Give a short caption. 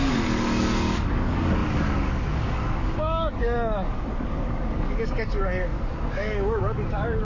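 Pickup truck V8 at wide-open throttle, heard inside the cab, pulling hard through the gears.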